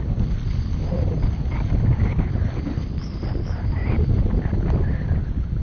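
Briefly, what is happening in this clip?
Wind rushing over the microphone of a body-worn camera on a skier going downhill, mixed with skis sliding over snow.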